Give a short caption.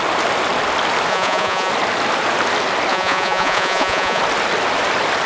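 Shallow river running steadily over rocks, a constant rush of flowing water.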